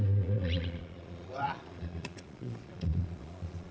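A band's last chord ringing and cutting off about half a second in, followed by a few brief voices, a couple of light clicks and a low thump on the stage.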